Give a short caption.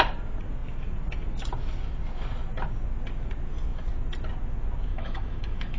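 Small scattered clicks and ticks of hand tools working a wall switch in a steel electrical box: pliers curling wire around the terminals and a screwdriver tightening the terminal screws.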